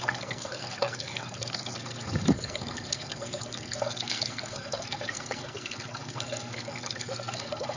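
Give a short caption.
Water trickling and splashing steadily into a turtle pool from a hose outlet, with a faint steady hum underneath.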